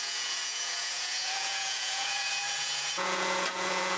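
Hand-held circular saw running along a guide rail, ripping through 3/4-inch maple plywood with a steady cutting noise. About two and a half seconds in it changes abruptly to the steady hum of a table saw motor running, with a single click a moment later.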